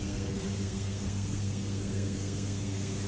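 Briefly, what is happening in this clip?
Steady, loud drone of a propeller aircraft's engines heard from inside the cabin, a low hum with a steady rushing noise over it, starting a moment in.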